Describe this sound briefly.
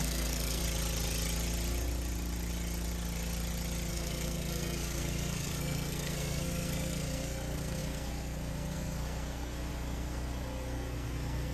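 Ariens RapidTrack Platinum 28-inch SHO two-stage snowblower running steadily in deep snow.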